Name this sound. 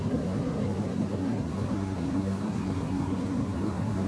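aircraft engine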